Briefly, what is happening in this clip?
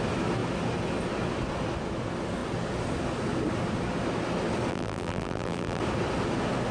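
Steady rushing of wind and rain, with the low steady hum of a MARC bilevel commuter train standing at the platform beneath it.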